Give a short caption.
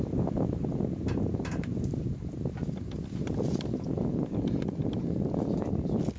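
Wind buffeting the camera microphone.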